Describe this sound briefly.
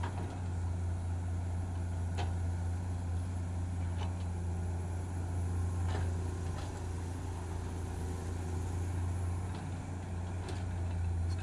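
Komatsu PC210-8M0 hydraulic excavator's six-cylinder diesel engine running steadily under working load while the bucket cuts a dirt slope. Sharp knocks come now and then as the bucket works the soil.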